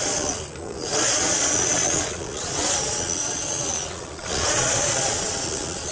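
Electric motors and propellers of a V-tail quadcopter in flight, a buzzing whine that rises and falls in pitch and swells louder about three times as the throttle is worked.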